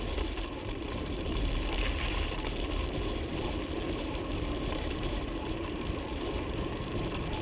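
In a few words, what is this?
wind noise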